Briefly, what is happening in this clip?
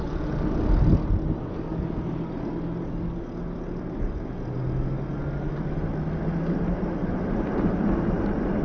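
Riding noise on an electric bike.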